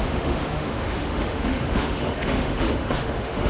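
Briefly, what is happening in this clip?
Steam excursion train rolling along, heard from an open-sided passenger coach: a steady rumble of the cars with the wheels clicking over the rail joints.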